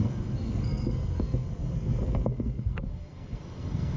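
Steady low mechanical rumble, like a machine running, with several light clicks and knocks over it.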